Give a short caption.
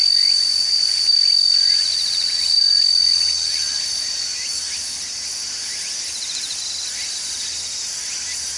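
A chorus of autumn insects singing.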